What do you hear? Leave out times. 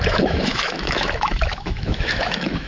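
A freshly landed trout being handled on wet, slushy ice: irregular wet knocks and slaps with some splashing.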